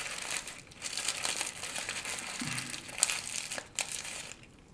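Paper sandwich wrapper crinkling as it is unwrapped by hand, a dense run of crackles that dies away near the end.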